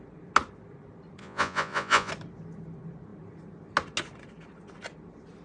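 Sharp plastic clicks and taps as fingers handle a CD-style disc: a single click about half a second in, a quick run of five or six a second later, then a few more spaced clicks.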